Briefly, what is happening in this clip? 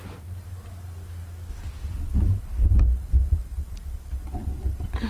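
Camera handling noise as the camera is picked up and carried.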